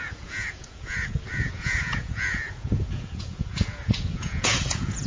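A crow cawing about eight times in quick succession, followed near the end by a single sharp crack.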